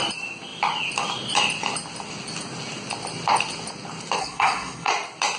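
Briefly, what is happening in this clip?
Metal spoon clinking and scraping against a glass mixing bowl as oats are added and stirred into a thick peanut butter and honey mixture, giving irregular sharp clinks.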